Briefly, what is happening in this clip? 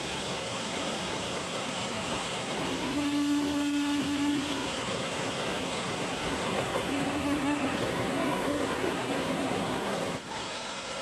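Hofler 1500 CNC gear grinder at work on a large gear: a steady rushing hiss of coolant spray and the grinding wheel.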